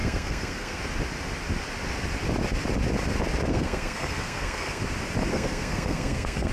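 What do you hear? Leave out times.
Athirappilly Falls' heavy cascade making a steady rushing roar, with gusts of wind buffeting the microphone several times.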